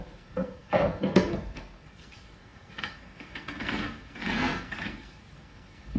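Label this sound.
coilover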